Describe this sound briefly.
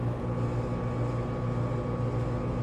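A steady machine hum.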